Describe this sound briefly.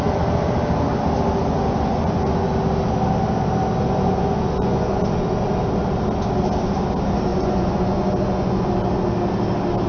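Interior running noise of a Mercedes-Benz O 530 G Citaro articulated bus under way, heard from inside the passenger cabin: steady engine and road noise, the engine note rising and falling with speed.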